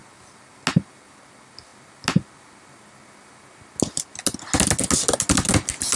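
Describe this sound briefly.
Mouse clicks, three single clicks.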